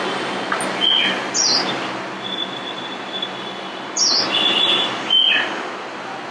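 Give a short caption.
Small birds chirping intermittently: short, high calls and brief whistled notes, some gliding in pitch, over a quiet outdoor background.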